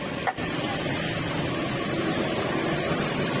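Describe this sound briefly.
Steady hiss of heavy rain, with a cleaver chopping roast meat on a block.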